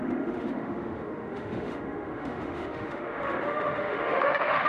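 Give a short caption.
Panavia Tornado's twin afterburning jet engines in a takeoff climb: a continuous jet rush that eases off briefly.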